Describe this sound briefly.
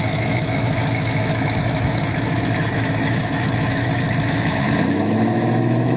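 Ford 302 small-block V8 crate engine with MSD Atomic EFI running on an engine dyno, heard from outside the dyno room. It idles steadily.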